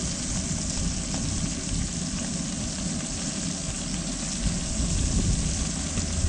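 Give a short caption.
Beef rolls sizzling as they fry in bubbling fat in a pan, a steady hiss.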